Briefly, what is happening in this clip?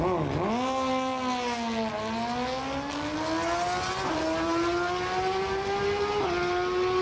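Suzuki GSX-R 1000 superbike's inline-four engine held at steady revs on the drag strip start line.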